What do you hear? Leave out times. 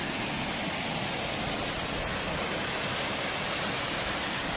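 Steady rush of falling water: a waterfall pouring onto rocks and a stream splashing over boulders below it, at an even level throughout.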